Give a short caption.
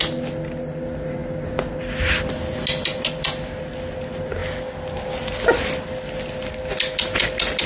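Young puppies scrambling in shredded-paper bedding over a plastic floor: three short bursts of quick sharp clicks and scratches, over a steady faint hum, with one short squeak a little before the last burst.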